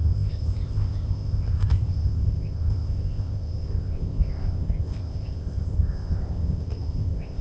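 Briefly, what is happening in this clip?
Woodland ambience: a steady high-pitched insect drone over a low, even rumble.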